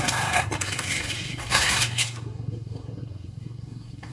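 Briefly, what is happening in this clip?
Metal clinks and scrapes of bicycle spokes and pliers being worked on a wheel.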